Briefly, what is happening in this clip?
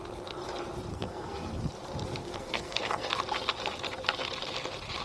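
Mountain bike tyres rolling faintly on a paved path.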